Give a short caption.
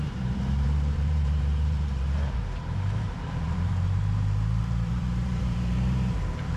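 Side-by-side UTV engine running and revving unevenly, its pitch rising and falling in short pushes as it crawls over the quarry rock.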